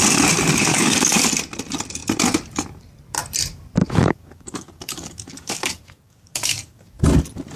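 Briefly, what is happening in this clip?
Die-cast toy cars being handled and moved about on a wooden floor.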